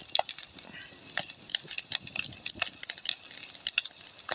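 Corned beef hash frying in a cast iron skillet over a small wood fire: a faint sizzle with irregular crackles and pops.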